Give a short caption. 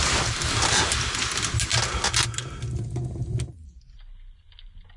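Nylon sleeping bag rustling, with many sharp clicks, as a person settles onto a camp cot and pulls the bag over himself.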